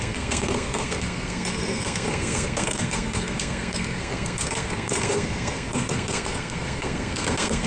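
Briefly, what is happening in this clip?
Replacement HEPA filter's plastic frame being pushed and pressed into the filter slot of a Panasonic F-PBJ30A air purifier: faint, scattered clicks and taps of plastic on plastic. The fit is a bit tight.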